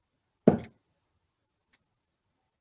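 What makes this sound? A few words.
dartboard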